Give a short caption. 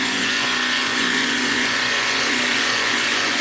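Ridgid Octane quarter-inch hex impact driver hammering without a break as it drives a lag screw into a wooden round.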